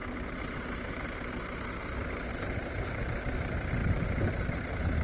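Mahindra tractor's diesel engine idling steadily, then running louder and rougher from about three seconds in as it takes load.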